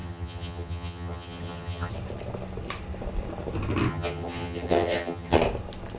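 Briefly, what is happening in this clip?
Metal spoon scraping and knocking against an aluminium kadai while semolina is stirred into boiling water.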